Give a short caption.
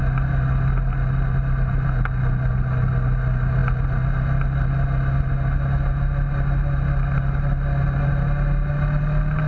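Suzuki KingQuad 400 FS ATV's single-cylinder engine running at a steady pace while under way, a continuous drone whose pitch barely changes.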